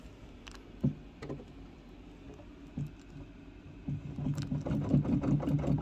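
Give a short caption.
Typing on a computer keyboard.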